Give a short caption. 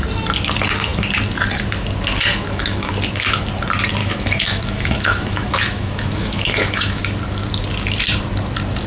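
Open-mouth chewing of gyoza dumplings.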